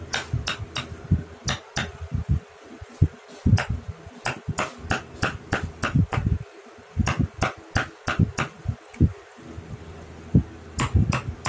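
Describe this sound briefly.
A wooden block used as a mallet tapping a carving chisel into a wooden elephant figure.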